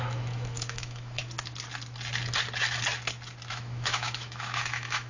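Clear plastic wrapping crinkling and tearing as it is pulled off a small candy tin, an irregular run of sharp crackles.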